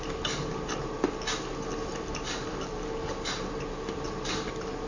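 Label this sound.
chewing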